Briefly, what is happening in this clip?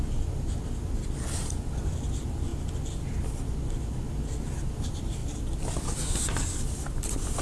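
Small watercolour brush rubbing lightly over cold-press watercolour paper, a faint scratchy brushing.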